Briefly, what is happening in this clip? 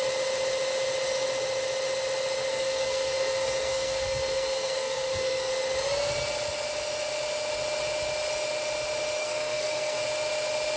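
X20V cordless drill running at speed, turning the shaft of an unloaded wind turbine generator.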